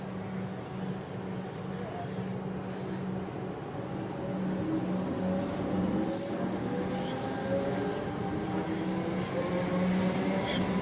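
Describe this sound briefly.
Electric suburban train pulling out of the platform, over a steady hum.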